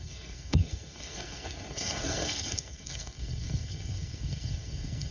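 Small campfire hissing, with scattered crackles and a swell of hiss a couple of seconds in. One sharp knock about a second in is the loudest sound.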